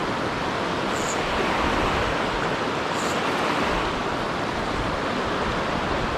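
Steady rushing of a shallow mountain river flowing over a stony riffle.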